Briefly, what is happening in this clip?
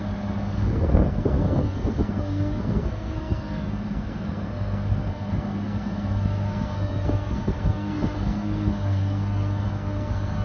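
Cat M316D wheeled excavator's diesel engine running under load with hydraulic whine, its pitch rising and falling slightly as it digs and swings. A few sharp knocks and thuds come as the bucket works and soil drops into the articulated dump truck's bed.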